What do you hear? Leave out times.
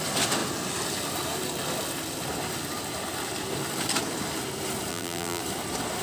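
Wet concrete being worked by hand on a rebar slab during a pour: continuous rough scraping and sloshing of shovels and a wooden board through the mix.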